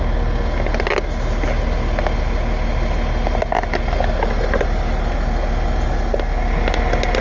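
A truck engine running steadily, with a scattering of short sharp clicks and knocks from a plastic animal guard cover being handled and snapped onto a capacitor bushing.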